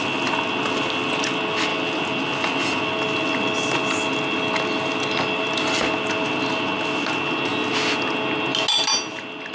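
Gloved hands squishing and turning chicken pieces through a wet marinade paste in a plastic tub, with small scattered clicks over a steady background hum. About eight and a half seconds in there is a brief loud clatter, like the spoon knocking against the tub.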